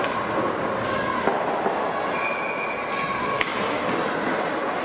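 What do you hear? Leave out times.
Ice hockey game play: skate blades scraping and carving on the ice.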